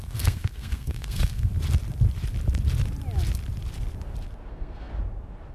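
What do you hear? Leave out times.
Wind buffeting the microphone in a low, uneven rumble, mixed with footsteps and rustling on wet grass.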